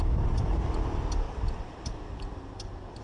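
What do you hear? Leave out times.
Dafra Citycom scooter under way.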